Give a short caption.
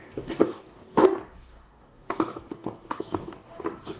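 Irregular clicks and light knocks of hands and metal tools handling a Philco blender's plastic motor base, with the shaft clamped in locking pliers while the left-hand-threaded coupling on top is worked loose.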